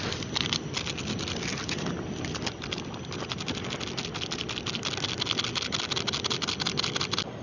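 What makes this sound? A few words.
boiling water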